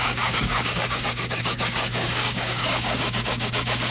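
A cloth rag rubbing over the inside of an energy recovery ventilator's foam cabinet in quick, repeated wiping strokes.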